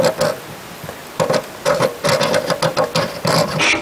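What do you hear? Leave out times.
Metal parts of a brass kitchen sink strainer being handled: irregular clicks and short scrapes as the gasket, washer and threaded mounting ring are slid up and spun onto the strainer body's threads by hand.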